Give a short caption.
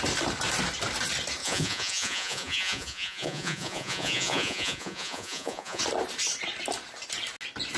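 A litter of young puppies whimpering and squeaking as they jostle at a food dish, with many irregular clicks and knocks of paws and bodies on a hard plastic pool floor.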